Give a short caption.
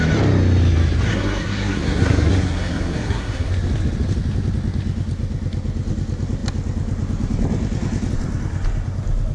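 Kawasaki KFX 700 V-Force quad's V-twin engine running under the rider, its pitch rising and falling again and again as the throttle is opened and closed.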